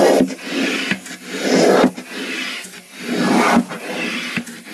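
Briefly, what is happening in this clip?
Hand air pump inflating a large latex balloon.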